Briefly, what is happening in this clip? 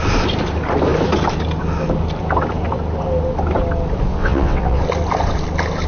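Small waves slapping and knocking against the hull of a drifting fishing boat, over a steady rumble of wind on the microphone.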